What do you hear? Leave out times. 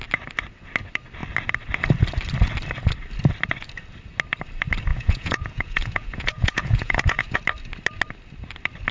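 Downhill mountain bike clattering down a rough dirt trail: a constant irregular run of sharp knocks and rattles from the bike over bumps, over a low rumble.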